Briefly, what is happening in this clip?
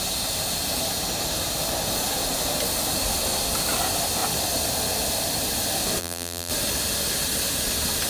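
Live-steam miniature locomotives hissing steam steadily.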